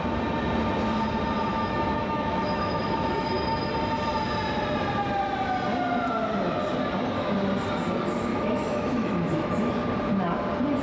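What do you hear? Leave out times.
Electric S-Bahn train running with a steady motor whine over the noise of the wheels.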